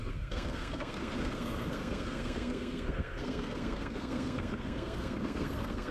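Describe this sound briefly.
Mountain bike ridden fast downhill on a dirt and rock trail: a steady rumble of tyres over the ground with continual rattling and knocks from the bike.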